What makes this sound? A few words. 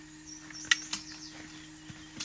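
birds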